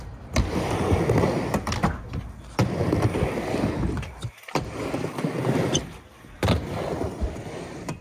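Skateboard dropping in and riding a wooden mini ramp: the wheels rumble across the ramp surface, with a sharp clack of the board on the ramp every couple of seconds.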